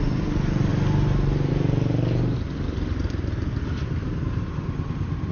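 Motorcycle tricycle engine running close by, then dropping away about two and a half seconds in, leaving low street noise.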